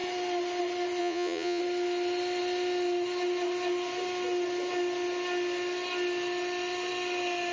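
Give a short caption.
Small hobby CNC router with a rotary-tool spindle engraving a slice of log: a steady high motor whine with the hiss of the bit cutting wood, its pitch shifting slightly a few times as the machine moves.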